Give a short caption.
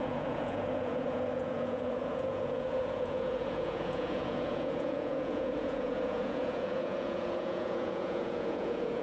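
Class 91 electric locomotive 91101 and its passenger coaches rolling slowly past, a steady electric hum over the running noise of the train.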